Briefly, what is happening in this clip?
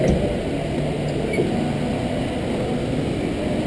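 Steady indoor ambience of a large, busy store: a constant hum of background noise with faint indistinct voices, and a few light clicks or knocks.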